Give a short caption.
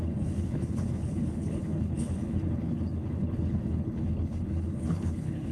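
Steady low rumble of a car driving, heard inside the cabin: tyre and engine noise on a rough, patched asphalt road, with a few faint ticks.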